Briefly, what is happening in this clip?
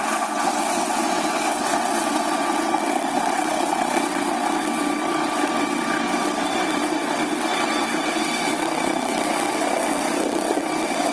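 Air ambulance helicopter running on the ground with rotors turning: a steady turbine whine over the rotor noise.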